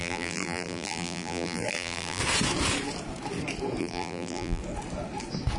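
A person eating pounded yam and soup by hand, with close-up wet chewing and mouth sounds and a couple of short, louder noisy bursts near the start and around the middle.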